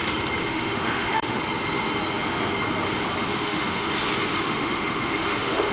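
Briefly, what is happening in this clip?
Orange sauce boiling hard in a pan.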